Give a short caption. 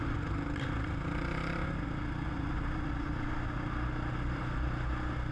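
Quad bike engine running at speed, with wind and road noise; the engine note climbs as it accelerates late on. A few brief knocks or rattles cut through.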